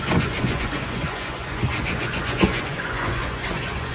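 Kitchen knife slicing through fatty charque on a wooden cutting board, with a couple of light knocks of the blade against the board over a steady background hiss.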